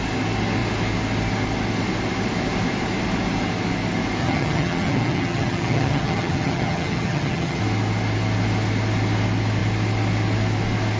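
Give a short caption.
Cabin noise inside a Boeing 777-300ER rolling down the runway for takeoff: the GE90 engines and the airflow make a steady loud rumble and rush, with a strong low hum throughout.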